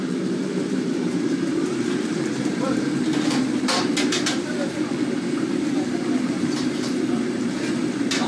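Commercial kitchen at a gas range: a steady low roar of the kitchen, with a quick run of four or five sharp metallic clanks of steel pans and utensils about halfway through.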